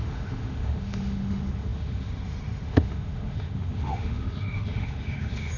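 Outdoor ambience: a steady low rumble with a few faint, short chirping calls, and a single sharp click about two and a half seconds in.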